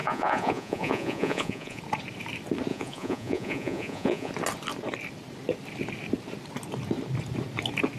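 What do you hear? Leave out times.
A person biting and chewing a crumbly chunk close to the microphone, with many sharp crunches and chewing sounds.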